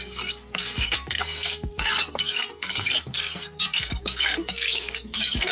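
A large kitchen knife being sharpened on a rough stone ledge: quick rasping strokes of steel on stone, about two or three a second.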